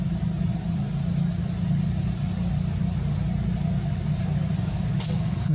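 Steady outdoor background: a low rumble with a constant high-pitched insect drone over it. A brief sharp sound comes once near the end.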